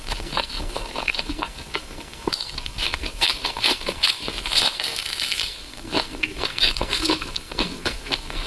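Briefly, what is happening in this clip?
Close-miked eating sounds of spicy noodles: wet chewing, crunches and mouth smacks.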